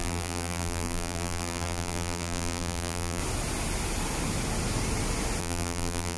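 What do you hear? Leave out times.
Public park fountain: water jets and a cascade spilling into the basin, a steady rush and splash of water.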